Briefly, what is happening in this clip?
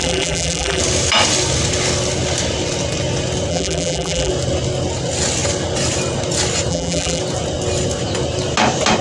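Bread omelette sizzling in oil in a frying pan, while a steel spatula scrapes and taps against the pan as the slices are turned over. The clicks come at irregular moments over a steady sizzle.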